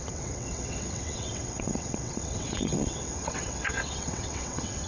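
Steady high-pitched drone of insects in the surrounding vegetation, with a few faint clicks in the middle.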